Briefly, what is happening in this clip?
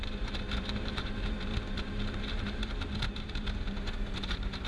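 Race boat's engines running at high speed, a loud, steady drone over a constant rushing noise.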